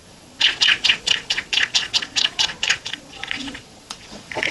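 Makeup powder brush worked in quick, even scratchy strokes, about six a second, for a couple of seconds, with a few more strokes near the end.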